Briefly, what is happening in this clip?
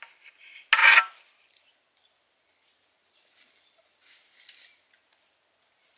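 Tableware clinking and scraping: a utensil scraping food from a metal sadj pan and cutlery on plates, in short scattered clicks.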